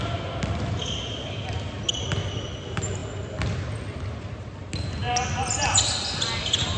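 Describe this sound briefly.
A basketball bouncing on a hardwood gym floor during play, with players' and spectators' voices echoing through a large hall.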